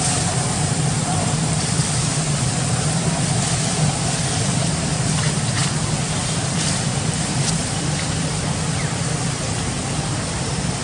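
A loud, steady low rumble without a break, with faint rustling and crinkling of plastic sacking as monkeys pick through it.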